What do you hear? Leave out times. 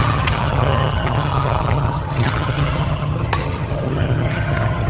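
Badminton play in a large, echoing hall.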